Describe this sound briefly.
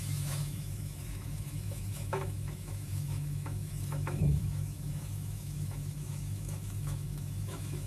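Slotted wooden spatula stirring grated fresh coconut and jaggery in a frying pan, with a steady sizzle as the jaggery melts and its moisture cooks off. A few scrapes and taps of the spatula on the pan.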